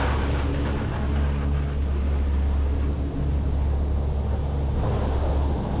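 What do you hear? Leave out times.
Chairlift machinery running with a steady low hum as the chair is boarded and carried out of the terminal.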